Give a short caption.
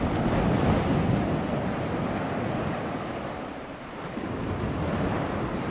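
Ocean surf breaking on a shore.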